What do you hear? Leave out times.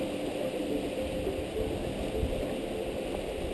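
Wind buffeting the microphone over the rush of water along the hulls of a Cat2Fold catamaran sailing fast.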